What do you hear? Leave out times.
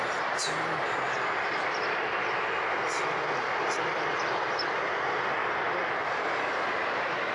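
Steady rushing noise of the Rhine Falls, a large river waterfall, with the water's hiss unchanging throughout.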